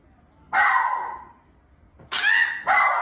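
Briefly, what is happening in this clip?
Small dog vocalizing.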